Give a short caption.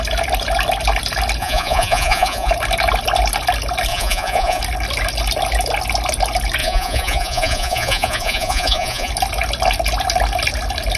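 Two-tier barrel pump waterfall fountain running: water pours from the hand-pump-style spout into the upper barrel and spills over into the lower basin, a steady splashing trickle.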